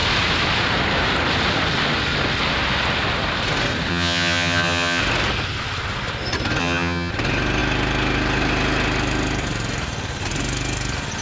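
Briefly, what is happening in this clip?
Go-kart engine running hard at speed, heard from on board the kart over a steady rush of noise.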